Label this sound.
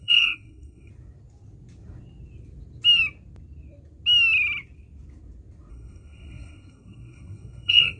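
white-eye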